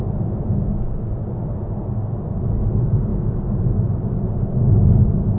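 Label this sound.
car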